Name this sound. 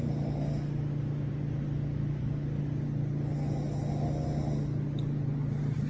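snoring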